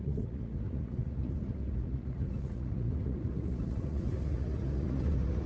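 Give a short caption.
Engine and road noise of a moving vehicle, heard from inside: a steady low drone whose engine note rises and falls a little as it drives.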